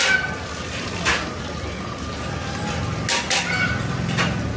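About five sharp clinks and knocks of metal serving utensils against pots and plates, a couple of them ringing briefly, over steady background noise.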